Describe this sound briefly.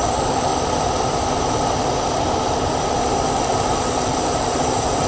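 Lathe spinning a cast-resin turning blank while a hand-held turning tool cuts into it, throwing off resin shavings, over a steady machine noise with a few constant whines.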